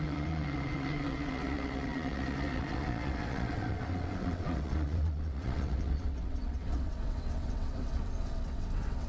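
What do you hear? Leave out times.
Car engine heard from inside the cabin while driving, with road noise.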